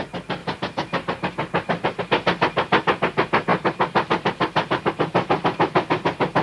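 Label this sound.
steam locomotive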